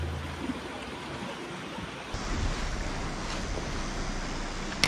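Steady rush of water with some wind on the microphone: shore water at a seaside rock pool, then a small shallow river flowing, the sound changing a little over two seconds in. A deep booming hit dies away in the first second, and a short click comes near the end.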